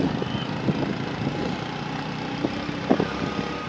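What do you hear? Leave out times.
Vehicle engine and road noise running steadily.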